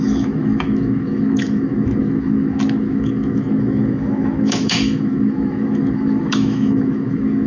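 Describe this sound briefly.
Metal fork clinking and scraping on a glass dish while biko is eaten, a handful of scattered sharp clinks.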